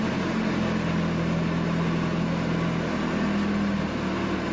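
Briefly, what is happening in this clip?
Merlo telehandler's diesel engine running under load, its pitch rising and falling as the machine manoeuvres and lifts a stack of concrete wall panels on its forks.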